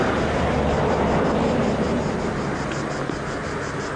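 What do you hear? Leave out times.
Sharp pops of a tennis ball being struck, a few times.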